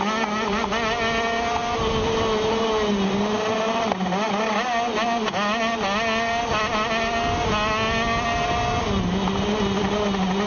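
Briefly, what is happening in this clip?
Onboard sound of a TM KZ10 125cc two-stroke shifter kart engine at racing speed, its revs rising and falling over and over.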